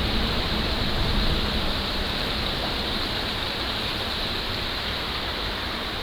埔里鎮桃米里, Nantou County - Below the viaduct
Below the viaduct, The sound of water streams, Traffic Sound, Bird calls
Nantou County, Taiwan, 30 April